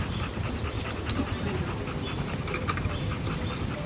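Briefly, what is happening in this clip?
Bernese Mountain Dog panting faintly, with small scattered clicks.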